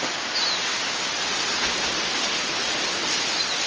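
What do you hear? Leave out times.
Wind rustling through native bush, palm fronds, tree ferns and bamboo, making a steady, even hiss of leaves.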